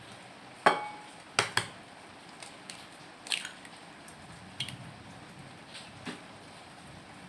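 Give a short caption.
Fork beating eggs in a ceramic plate.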